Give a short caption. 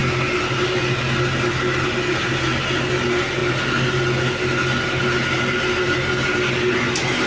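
Steady machine hum and whir of a running three-phase electric steam boiler set-up, with a few faint clicks along the way.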